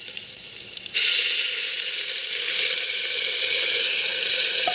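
Fish curry sizzling and bubbling in a hot pan: a loud, steady hiss that starts suddenly about a second in and cuts off abruptly near the end.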